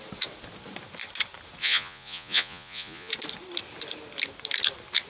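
Two people chewing candy: a run of short, irregular mouth clicks and smacks. A brief swish comes right at the start.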